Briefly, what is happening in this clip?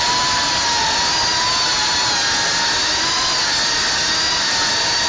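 Tiny whoop FPV drone's motors and propellers whining: a loud, steady high-pitched buzz whose pitch wavers slightly.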